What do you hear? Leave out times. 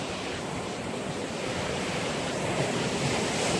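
Ocean surf washing over a rocky shore, a steady rush of noise that swells and ebbs several times as waves come in, with some wind on the microphone.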